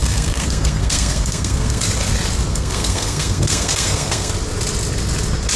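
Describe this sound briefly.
Close handling noise: a few sharp clicks over a low, steady rumble.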